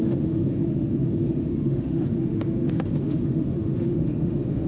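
Steady low drone of jet airliner cabin noise in flight, from the engines and the air rushing past the fuselage, heard from a window seat.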